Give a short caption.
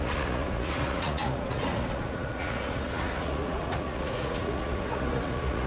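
Knives, a wooden mallet and other tools clinking and knocking against a stainless-steel table and shelves as they are handled and set down, at irregular moments over a steady background hum.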